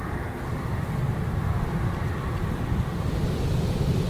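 Low jet-engine rumble from an Airbus A330-200 airliner, growing gradually louder, with wind buffeting the microphone.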